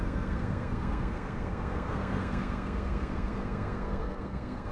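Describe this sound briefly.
Motorcycle engine running steadily at road speed, with wind rushing over the microphone.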